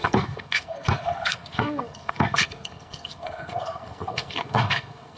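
Basketball being dribbled on a concrete court, bouncing about once every two-thirds of a second, then a single louder thump about four and a half seconds in.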